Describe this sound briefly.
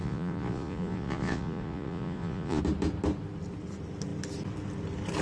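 Coconut milk simmering and bubbling in a metal pan on a stovetop.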